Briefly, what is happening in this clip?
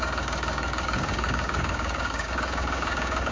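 Tractor engine sound running steadily, a recorded engine laid over the toy vehicles.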